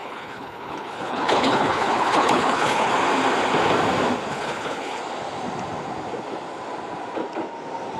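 Hankai Tramway 1001-class 'Sakai Tram', an articulated low-floor tram, passing close by on its rails. It is loudest for about three seconds, with a few sharp wheel clicks, then runs on more quietly with a faint steady high tone as it moves away.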